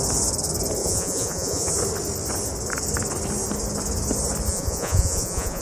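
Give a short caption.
Cicadas singing in chorus: a steady, high, slightly pulsing drone.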